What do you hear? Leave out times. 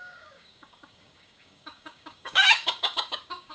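Chickens clucking and calling, with a drawn-out call early on and scattered clicks and ticks.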